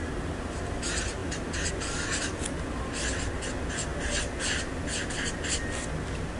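Felt-tip permanent marker writing on paper: faint, short strokes in quick runs with brief pauses.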